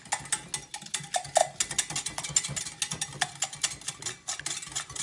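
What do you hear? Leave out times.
Wire whisk beating eggs fast in a glass measuring jug: rapid, rhythmic ticking of the wires against the glass.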